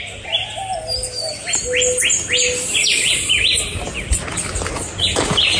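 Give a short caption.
Wild birds chirping and calling: many short, high chirps overlapping one another throughout, with a few held lower whistled notes.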